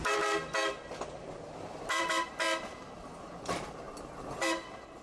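Hi-rail utility truck sounding its road-vehicle horn in short toots: two quick toots at the start, two more about two seconds in, and a single one near the end. A low engine rumble drops away just as the first toot sounds.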